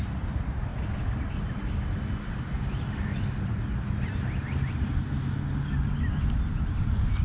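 Wind rumbling on the microphone, with birds chirping briefly a few times and a louder low bump near the end.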